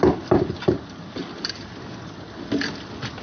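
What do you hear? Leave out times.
Clicks and knocks of metal plumbing fittings and tools being handled while an adapter is fitted to the cold-water supply valve under a sink.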